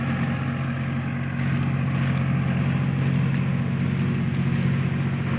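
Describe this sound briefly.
Powertrac Euro 45 Plus tractor's diesel engine running hard under load while stuck in deep mud.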